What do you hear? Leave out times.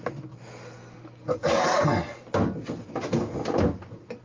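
Wooden birch wall cabinet being shifted and pressed into place against the wall.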